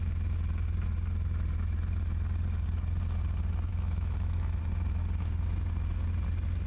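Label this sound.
dirt bike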